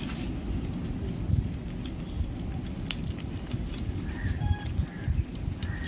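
Dried coconut-palm frond leaflets rustling and crackling as they are bent and pulled by hand to tie a knot in the woven edge, with scattered short crisp clicks. A few short, faint bird calls come in during the second half.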